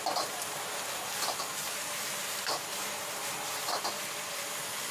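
Metal ladle and spatula clanking and scraping against a wok during stir-frying over a gas flame, under a steady hiss of frying. Sharp clanks come about five times, a double one near the start and then roughly every second.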